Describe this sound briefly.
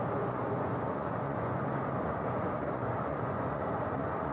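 Diesel locomotives of a freight train running under power across the river, a steady drone with a held hum.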